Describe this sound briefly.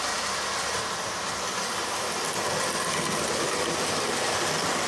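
Hornby OO-gauge Hogwarts Express model locomotive (5972 Olton Hall) with its coaches running on the layout track: a steady running noise of the electric motor and wheels on the rails.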